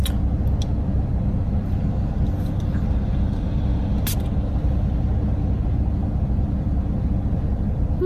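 Steady low rumble of a car running, heard from inside the cabin. One short spritz of a body-mist spray bottle about halfway through, and a brief hummed 'mm' from a voice near the end.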